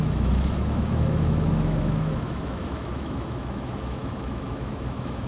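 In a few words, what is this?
car interior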